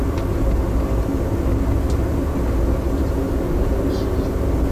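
Steady low rumble of Amtrak's Empire Builder passenger train in motion, heard from inside the passenger car, with a few faint clicks.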